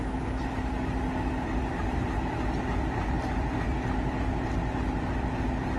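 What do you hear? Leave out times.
Diesel locomotive engine idling at close range: a steady low rumble with a held hum.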